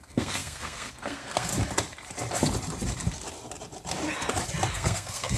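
Styrofoam packing and a cardboard box being handled: irregular rubbing, scraping and small knocks as the foam blocks are worked out of the box, dying down near the end.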